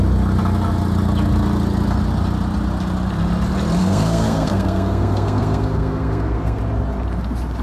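Motor vehicle engine running with a steady low hum, and a vehicle driving past about three and a half to four and a half seconds in.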